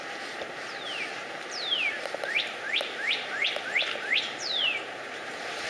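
A songbird singing a whistled phrase: two falling notes, then a quick run of about six rising notes, then one more falling note, over a steady hiss.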